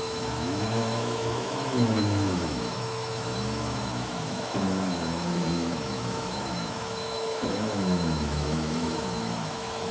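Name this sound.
vacuum cleaner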